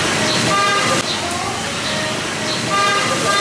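Vehicle horns honking twice, each about half a second long, about half a second in and again near the end, over steady street traffic noise.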